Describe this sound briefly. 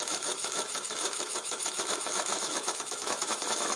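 Homemade series-wound electric motor of nails, magnet wire and brass sheet spinning at speed in a glass-tube bearing.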